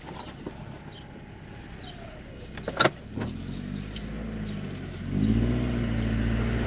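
Subaru Crosstrek's flat-four engine running in the cabin, quiet at first, with a sharp click about two and a half seconds in; from about halfway the engine note grows louder and holds a steady drone as the car pulls away. No seat-belt chime sounds, because the chime has been disabled.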